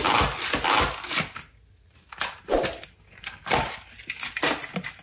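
Manual plunger food chopper chopping onions: the handle is pumped in quick strokes, the blades crunching through the onion. After a short pause, a few single knocks about a second apart.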